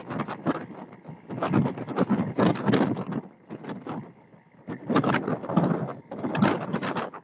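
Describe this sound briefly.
Wind buffeting the microphone in uneven gusts over the rush of water along a moving fishing boat's hull.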